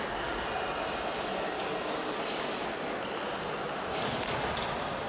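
Table tennis hall ambience: steady hall noise with some voices, and a few sharp clicks of ping-pong balls from play at a nearby table, plus brief high squeaks.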